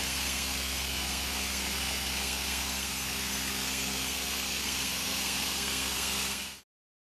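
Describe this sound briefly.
1996 Leadwell LTC20AP CNC lathe running with a steady hum.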